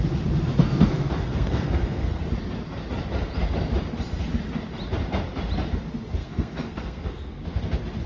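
JR East E131 series electric train pulling away, its wheels clicking over the rail joints as the rumble gradually fades.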